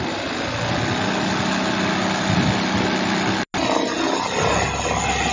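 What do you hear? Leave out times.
Sewing machine running fast while stitching machine embroidery, a rapid needle clatter over a steady hum.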